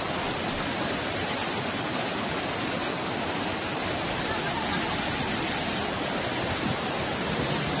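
Fast-flowing floodwater rushing down a street in a flash flood: a loud, steady rush of water.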